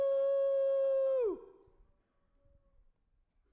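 A man's long, high, steady "woo!" cheer held on one pitch, which drops and cuts off about one and a half seconds in.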